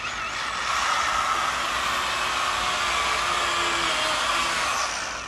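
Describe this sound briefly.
Handheld power tool working into a pine log: a short blip of the trigger.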